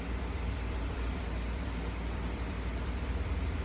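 Steady low hum and faint hiss of room background noise, with no distinct sound.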